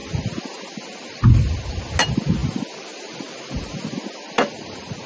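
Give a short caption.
Cooking gear being handled on a wooden slatted table.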